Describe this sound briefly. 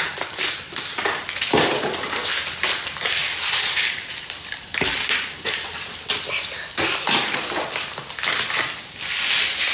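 Pop Rocks candy popping and crackling on clear glue slime: a steady sizzling fizz of many tiny sharp pops. Candy packets rustle as they are emptied.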